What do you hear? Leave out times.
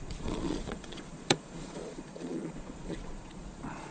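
Knocks and clicks of gear being handled on a fishing kayak.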